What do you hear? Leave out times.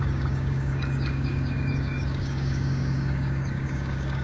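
Several small birds singing in rapid trilled phrases and short high whistles, over a steady low hum.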